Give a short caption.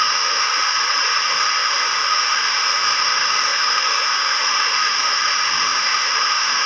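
Steady, unchanging hiss of noise, even in level throughout and thin in the low end.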